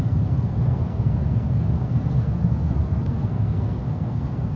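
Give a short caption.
Steady low rumbling noise.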